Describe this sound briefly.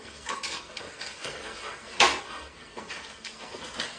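Scattered small knocks, taps and rustles of a class writing calligraphy at their desks.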